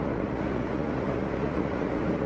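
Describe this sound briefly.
Gillig Phantom 40-foot transit bus's Cummins ISL straight-six diesel idling steadily.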